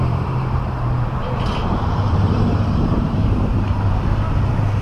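Street traffic noise: a steady low engine hum from nearby motor vehicles, dropping slightly in pitch about one and a half seconds in.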